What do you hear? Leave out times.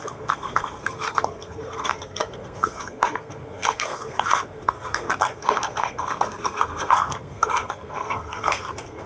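Hands handling a cardstock paper box: irregular rustling, scraping and light tapping of card against card as the box is held and closed up.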